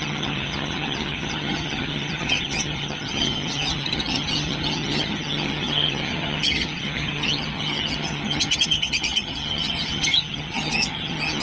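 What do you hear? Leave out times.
Caged lovebirds chirping and chattering in shrill, short calls over a steady background hiss.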